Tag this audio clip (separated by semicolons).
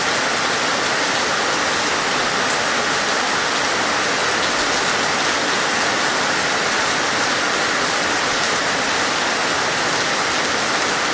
ambiance; ambience; ambient; concrete; drip; dripping; drops; field-recording; Island; pour; rain; raindrops; raining; shower; Tropical; water; weather